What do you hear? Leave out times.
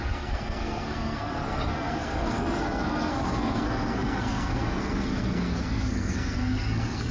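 Outdoor ambience with small birds chirping and a motor vehicle's engine running.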